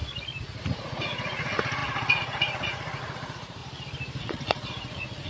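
An engine running steadily with a fast, low putter, with birds chirping over it and a few sharp clicks.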